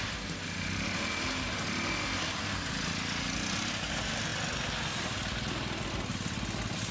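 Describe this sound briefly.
Small engine of a 1969 Roof Palomino lawn-mower mini jeep running steadily as it is driven on its first test drive.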